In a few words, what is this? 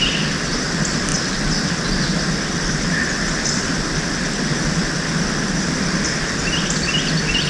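bird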